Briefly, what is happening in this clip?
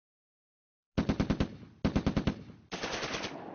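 Gunfire: a single shot with a long echoing decay.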